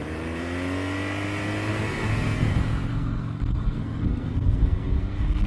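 Motorcycle engines accelerating, the engine note rising in pitch as the bike pulls. About halfway through the sound changes to another bike, whose note climbs again.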